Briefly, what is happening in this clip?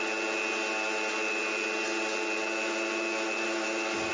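Electric mixer grinder (mixie) with a steel jar running at full speed, wet-grinding coriander, mint leaves and green chillies with a little water into a paste.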